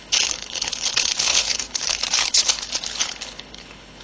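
Small clear plastic bag crinkling quietly as it is handled, for about three seconds, with a light click near the end.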